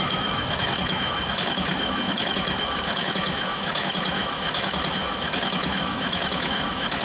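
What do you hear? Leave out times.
Homemade train-ride motion platform: an electric motor turning a pulley and cam under a spring-mounted plywood board, with a steady high whine and rapid, regular clicking and clacking from the mechanism.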